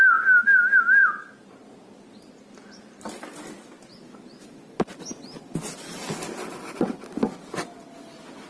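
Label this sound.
bird chicks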